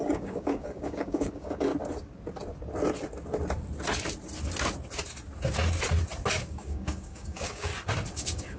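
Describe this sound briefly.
Scattered small clicks and knocks of hands and a screwdriver working on the plastic casing of a Daikin wall-mounted air-conditioner indoor unit during reassembly.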